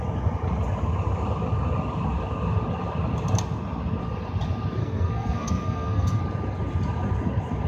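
Steady cabin noise inside a CRJ-700 regional jet on the ground: a low rumble with a thin steady whine over it and a few faint clicks.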